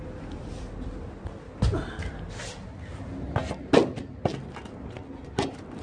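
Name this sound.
knocks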